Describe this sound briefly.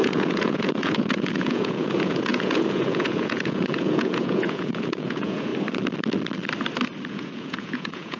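Heavy storm rain pouring down: a dense, loud patter of drops over a steady rush.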